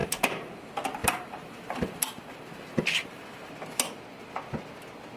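Gas grill burner control knobs being turned off one after another. It comes as a scattered series of short clicks and knocks, some in quick pairs.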